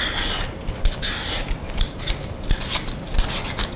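Vegetable peeler scraping strips of skin off a raw sweet potato, stroke after stroke, with sharp clicks about once a second.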